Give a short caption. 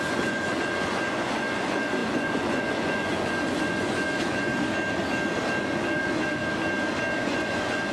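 Freight train of autorack cars rolling steadily past, its wheels running over the rails, with a steady high-pitched tone held throughout.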